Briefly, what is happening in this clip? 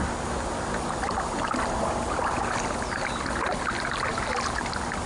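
Kayak paddle strokes through calm water: the blade dipping and pulling, with drips, small splashes and light knocks of the paddle, over a steady low rumble.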